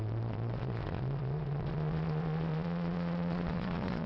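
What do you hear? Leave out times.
Turbocharged Mazda MX-5's engine heard from inside the cabin at track speed, rising in pitch through the gears with several shifts.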